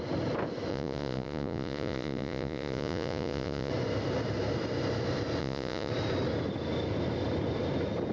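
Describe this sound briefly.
Honda Crosstourer motorcycle's V4 engine running steadily at cruising speed, under wind and road noise.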